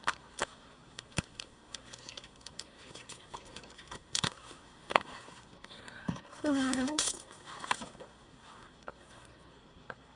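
A digging stick scraping and picking at a crumbly plaster dig block, with many small irregular clicks and crumbles of plaster. A short voice sound comes a little past the middle.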